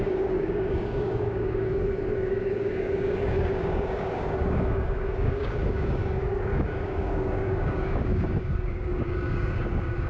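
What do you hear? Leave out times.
Motor traffic passing a moving bicycle on a road, over a steady rushing noise.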